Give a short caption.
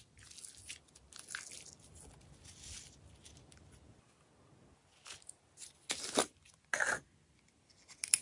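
Glossy glitter slime being stretched, pressed and squeezed out of thin plastic cup-shaped molds by hand, giving bursts of sticky clicks and crackles with quiet pauses between them.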